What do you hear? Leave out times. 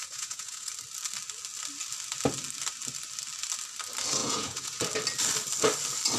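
Chicken fried rice sizzling in a metal wok.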